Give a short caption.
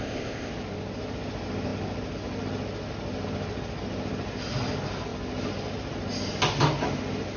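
A few sharp knocks and clanks of tools working a tyre bead loose from a spoked motorcycle rim.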